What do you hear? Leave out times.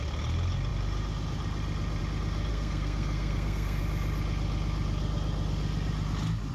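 Diesel engine of a 2006 Peterbilt roll-off truck idling steadily, its low hum shifting a little in pitch a few times.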